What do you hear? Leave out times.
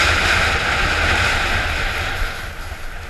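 Wind buffeting the action camera's microphone and skis hissing over the snow during a downhill run.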